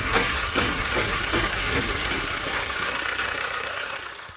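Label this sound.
rooster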